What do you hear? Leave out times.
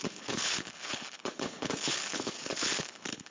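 Fireworks display.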